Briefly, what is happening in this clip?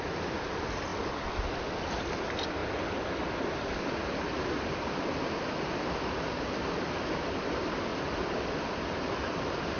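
Mountain trout stream rushing over rocky riffles and a small cascade: a steady, even rush of water, with a few faint clicks now and then.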